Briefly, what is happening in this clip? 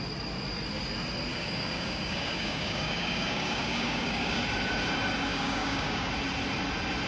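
London Underground Northern line 1995-stock train pulling out of the platform.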